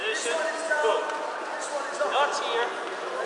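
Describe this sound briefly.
People talking in a large, echoing hall, with a few short thuds now and then.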